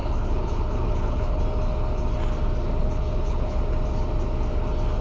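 Mercedes-Benz O 405 N city bus running steadily, its engine a continuous low rumble with a steady whine above it.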